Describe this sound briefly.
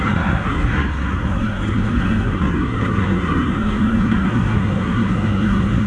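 Classic hatchback race car's engine heard from inside the cockpit, running hard at high revs, its pitch rising and falling as it works through the gears.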